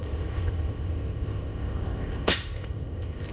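Lock of a muzzle-loading long rifle dry-firing: a few faint clicks, then one sharp metallic snap about two seconds in as the set trigger is tripped and the hammer falls on the empty gun.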